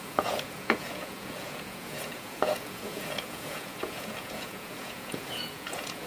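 Chopped dry fruits frying in ghee in a non-stick pan, with a steady sizzle. A spatula stirs them and scrapes and taps against the pan a few times.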